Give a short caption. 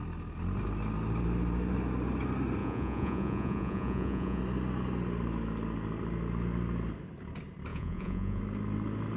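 A JCB backhoe loader's diesel engine working under load, its note swelling up and dropping back again and again as the front bucket pushes and lifts soil.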